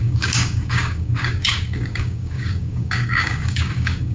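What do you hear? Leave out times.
Close-up chewing of fishballs.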